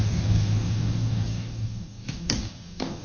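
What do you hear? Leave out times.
Radio-drama scene-change effects.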